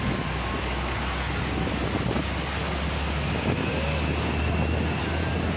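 Wind rushing over the microphone on the open top deck of a moving tour bus, over a steady low rumble of the bus and the bridge traffic.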